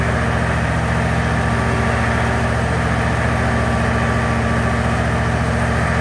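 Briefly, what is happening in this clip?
Diesel engine of a Mercedes-Benz crane truck running at a steady, constant speed to power its truck-mounted loader crane, a steady low hum with no change in pitch.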